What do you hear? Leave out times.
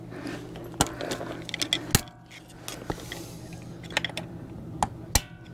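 Irregular sharp metallic clicks and clinks of hand tools and a snap ring being worked onto the front axle shaft at a Ford F350's wheel hub, over a steady low hum.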